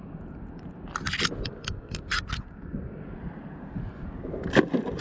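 A quick run of sharp clicks and scrapes about a second in, and one sharp knock near the end, over a steady low rumble: handling noise as a live blue crab is held and put into a plastic bucket.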